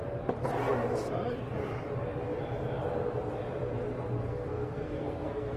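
Steady exhibition-hall background of distant voices and hum, with a few brief scrapes or clicks about half a second in from body filler being mixed on a board.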